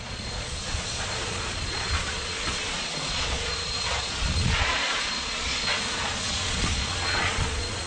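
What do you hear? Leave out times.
Canister vacuum cleaner running with a steady motor whine and rushing suction.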